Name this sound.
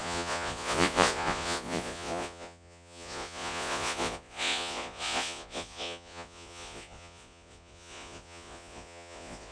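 gear handling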